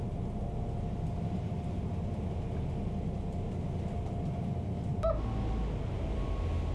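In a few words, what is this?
boat engine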